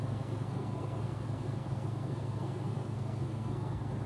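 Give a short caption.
Motorboat engine running steadily at speed while towing an inflatable tube, over the rushing of the boat's churning wake.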